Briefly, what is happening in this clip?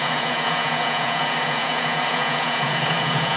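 Metal lathe running with a steady whine of many even tones.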